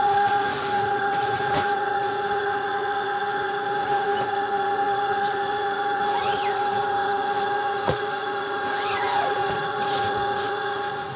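Portable electric air pump running with a steady whine while inflating an air mattress, cutting off abruptly near the end. Light rustling and handling of bedding alongside.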